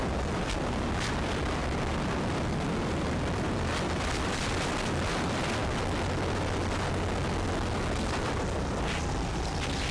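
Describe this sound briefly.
Go-kart engine running hard and steady at racing speed, heard loud and close from on board, with wind rushing over the microphone.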